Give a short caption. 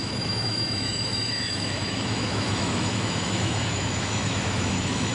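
Intermodal freight train of flatcars loaded with highway trailers rolling past close by: a steady rumble of wheels on the rails under continuous high-pitched squealing from the wheels.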